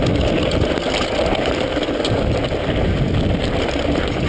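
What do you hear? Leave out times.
Mountain bike descending a rough dirt trail, heard through an on-board GoPro Hero HD: a steady rumble of wind and tyres on dirt and dry leaves, with scattered knocks and rattles from the bike over bumps.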